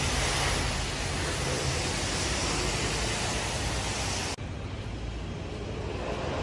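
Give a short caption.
Steady outdoor city noise: a continuous rush of traffic with low wind rumble on the microphone.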